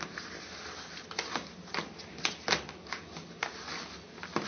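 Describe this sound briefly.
Chapati dough being kneaded and beaten by hand in a bowl.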